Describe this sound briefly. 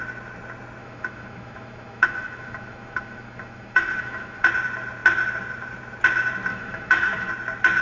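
Sharp ticks, each ringing briefly at the same high pitch, over a faint steady hum.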